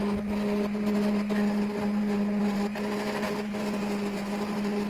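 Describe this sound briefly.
Handheld orbital sander running steadily against a car door, its motor humming over the hiss of the pad grinding through the paint toward bare metal.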